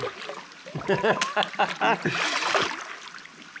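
Kayak paddle blades dipping and splashing in slow river water, with one louder splash about halfway through.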